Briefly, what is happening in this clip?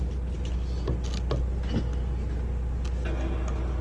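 Irregular hammer blows and knocks of formwork being put together, over a steady low rumble.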